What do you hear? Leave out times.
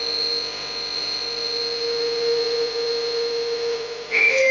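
A spoon knocking and scraping against a bowl as chicken and mushroom chunks are stirred in marinade.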